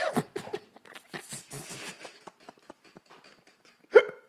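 Men laughing hard, mostly breathless: short gasping pulses of laughter that die away, then one brief voiced laugh about four seconds in.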